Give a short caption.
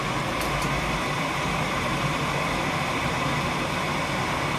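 Goodman 80% gas furnace running.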